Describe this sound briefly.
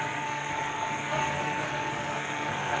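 Electric motor and hydraulic pump of a crane's power pack running with a steady whine, driving the boom and grab.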